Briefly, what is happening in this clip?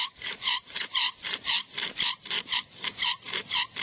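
Bow drill being worked: an arborvitae spindle spun back and forth against its hearth board, a rhythmic rasping with each stroke of the bow.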